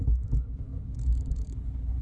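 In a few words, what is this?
fishing reel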